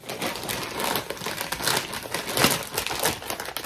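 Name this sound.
packaging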